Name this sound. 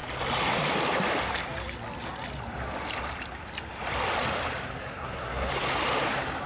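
waves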